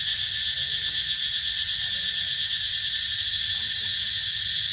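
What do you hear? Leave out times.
A dense daytime insect chorus in tropical forest.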